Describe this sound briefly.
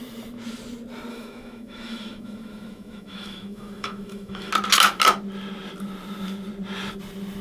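Sharp clicks over a low steady hum.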